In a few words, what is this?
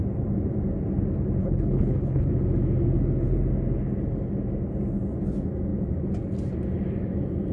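truck engine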